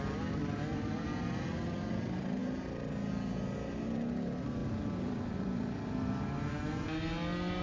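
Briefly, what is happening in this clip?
Onboard sound of a modified two-stroke scooter engine under way, its pitch rising as it accelerates and falling as it eases off, several times over.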